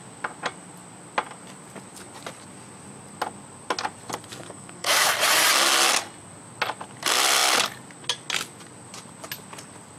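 Handheld power drill running in two bursts, about a second and then half a second long, driving a nut on a scooter engine's mounting bolt. Small clicks and taps of tools and parts come before and after.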